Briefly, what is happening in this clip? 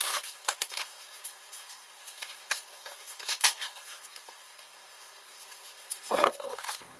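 Intermittent light clatter and sharp knocks from cleaning the garage floor.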